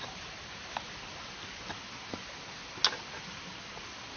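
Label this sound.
wood chopping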